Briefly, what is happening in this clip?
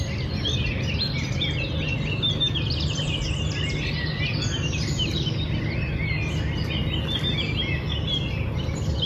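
A dense chorus of small birds chirping and twittering, many short calls overlapping, over a steady low hum.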